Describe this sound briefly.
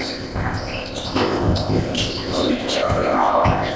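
Basketball bouncing repeatedly on a sports-hall floor during play, with players' shouted calls ringing through the echoing gym.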